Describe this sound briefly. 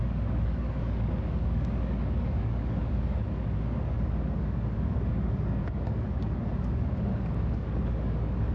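Steady, loud machine hum with a low drone that holds level throughout, with a few faint clicks of a screwdriver on terminal screws.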